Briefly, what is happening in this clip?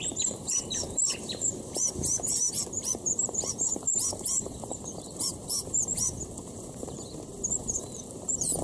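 A feeding flock of red-browed finches calling. Many short, high-pitched cheeps and thin squeaks come scattered and overlapping all through.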